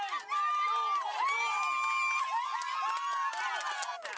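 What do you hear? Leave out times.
Sideline spectators cheering and yelling together at a youth football game as a runner breaks free, several voices overlapping.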